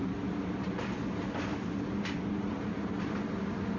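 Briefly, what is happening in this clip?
Steady machinery hum of a CRT glass-cutting machine running.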